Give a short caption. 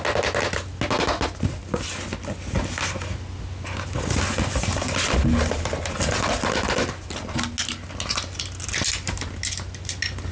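Close-miked handling of a camera and its packaging: irregular taps, clicks and knocks of hard plastic and cardboard, with short bursts of rustling and crinkling.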